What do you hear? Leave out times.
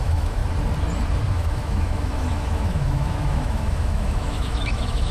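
Birds chirping in short rapid trills over a steady low rumble.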